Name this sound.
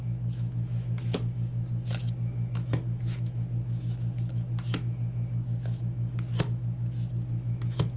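photocards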